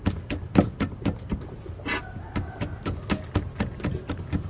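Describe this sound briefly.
A cleaver chopping garlic and red chillies on a chopping block.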